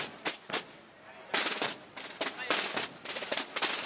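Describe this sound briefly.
Holy Week procession drums beating in irregular clusters of sharp, loud strikes.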